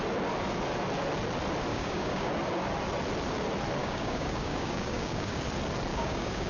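Radio-controlled 4WD off-road cars racing on a dirt track in a large indoor hall: a steady, dense rush of noise with no breaks.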